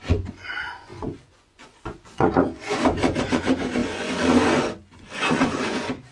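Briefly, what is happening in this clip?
Timber shelf board being pushed into a wooden shelf frame: wood rubbing and scraping against wood in uneven strokes.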